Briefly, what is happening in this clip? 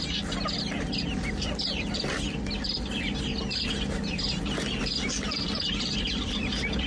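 A flock of young poultry, chickens and guinea fowl keets, chirping continuously, many short high calls overlapping.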